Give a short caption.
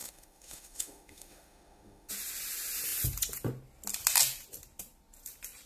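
Packaging handling: a few faint clicks.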